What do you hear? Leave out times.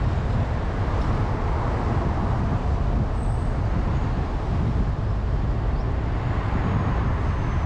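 Steady road and traffic noise from a car driving along a city road: a constant deep rumble of tyres and engine.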